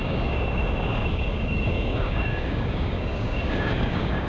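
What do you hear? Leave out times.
Heavy wind rushing over the microphone of a kitefoiler riding at speed, with a thin high whistle that cuts in and out, typical of a hydrofoil singing through the water.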